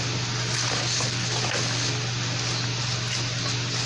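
A pot of sinigang broth with fish and tomatoes simmering on the stove, with a steady low hum and an even hiss. A couple of light clicks come at the start and again about one and a half seconds in.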